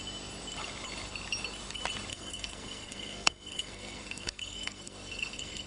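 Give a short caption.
A small collar bell on a working hunting dog tinkling unevenly as the dog moves through the scrub.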